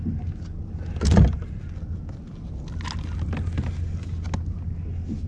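Handling noise on a kayak: a loud knock about a second in and scattered clicks and taps, over a steady low rumble.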